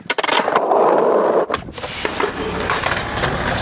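Skateboard: several sharp clacks of the board, then the wheels rolling over concrete with a steady rumble from just under two seconds in, with more clicks along the way.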